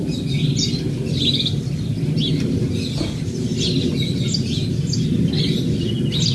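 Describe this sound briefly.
European goldfinch singing: a continuous run of quick, high, twittering chirps, many of them rising. Beneath it runs a low, steady rumble of background noise that grows gradually louder.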